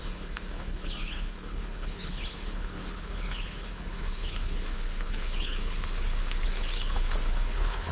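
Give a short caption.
Vehicle road noise.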